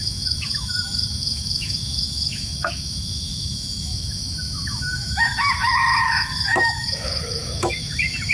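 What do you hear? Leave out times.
A steady high insect drone.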